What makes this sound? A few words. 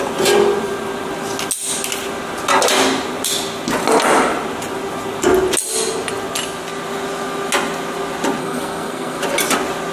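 locking pliers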